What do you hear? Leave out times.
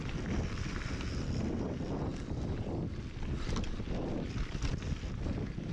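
Wind rushing over an action camera's microphone as a mountain bike rolls fast down a dirt trail, with a steady low rumble of tyres on the ground and frequent small knocks and rattles from the bike over bumps.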